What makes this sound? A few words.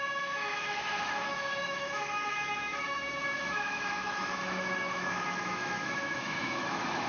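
fire engine siren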